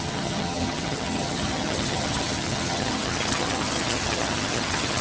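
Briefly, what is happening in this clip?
Steady rain falling.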